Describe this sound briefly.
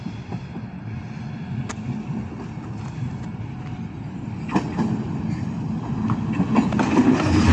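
ČD class 471 CityElefant double-deck electric unit passing close by and pulling away, its wheels clacking over the rail joints.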